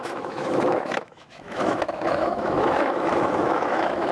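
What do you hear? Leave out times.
Skateboard wheels rolling on rough asphalt, a steady gritty rolling.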